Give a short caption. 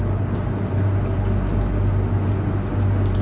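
Kittens chewing and lapping wet cat food from paper plates: many small wet clicks and smacks, over a steady low hum.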